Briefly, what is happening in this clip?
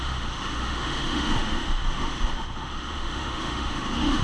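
KTM enduro motorcycle engine running under changing throttle as the bike is ridden along a dirt trail, the revs rising and falling throughout.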